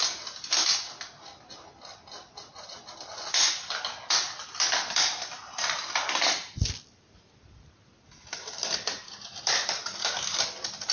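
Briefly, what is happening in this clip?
Marbles rolling and clattering through a GraviTrax plastic marble run, with quick clicks as they drop onto and strike the track pieces.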